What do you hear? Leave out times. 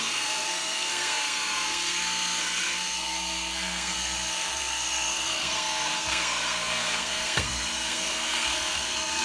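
G-Tech cordless vacuum cleaner running steadily, its motor giving a constant whine over a rushing hiss of air.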